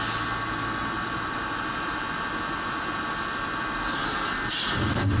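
CNC milling machine cutting a plastic part under flood coolant: a steady whine with several fixed tones over the hiss of the coolant spray. About four and a half seconds in, a few sudden loud knocks.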